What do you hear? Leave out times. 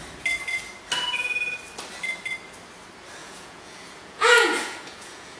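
A woman breathing hard through a set of burpees.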